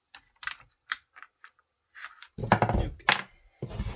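Handling of a Poulan Pro 255 chainsaw on a workbench: a few small plastic clicks, then loud clattering and a sharp knock as the saw is moved, and about a second of rattling near the end.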